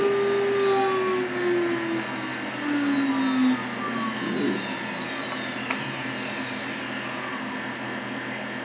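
Water-cooled CNC router spindle whining steadily, then winding down in a falling pitch until it fades out. About eight and a half seconds in, a sharp click of the pump switch, and the coolant pump's hum cuts off.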